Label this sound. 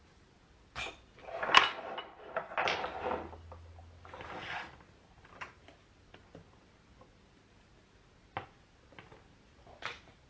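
makeup containers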